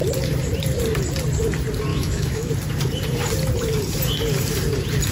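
A pigeon cooing repeatedly, over a low steady hum.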